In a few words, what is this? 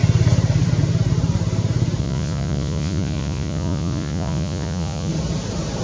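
engine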